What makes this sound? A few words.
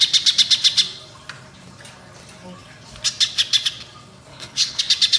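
spiderhunter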